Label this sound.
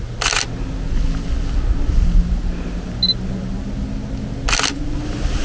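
camera shutter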